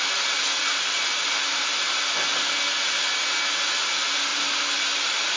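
A motor-driven air machine running with a steady rushing hiss.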